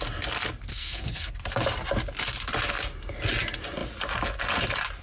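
Clear plastic bags of diamond-painting mini kits crinkling and rustling as they are handled and packed into a cardboard box, in irregular bursts of crackle.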